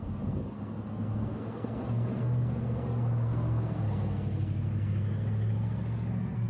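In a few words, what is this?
warning siren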